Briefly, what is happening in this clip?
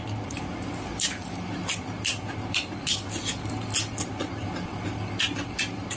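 Close-up eating sounds of rice and curry eaten by hand: chewing and lip smacking, with many sharp irregular mouth clicks over a low steady hum.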